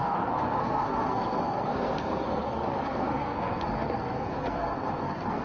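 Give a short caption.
Model Class 20 diesel locomotive running past with a train of coal wagons.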